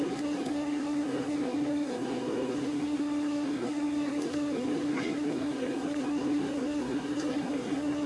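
A steady machine hum held on one low pitch, with a few faint clicks scattered through it.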